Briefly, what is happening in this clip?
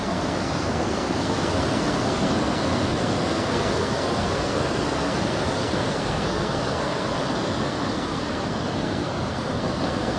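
Ocean surf.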